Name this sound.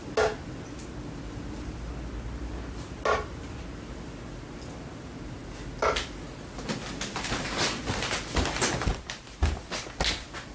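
dart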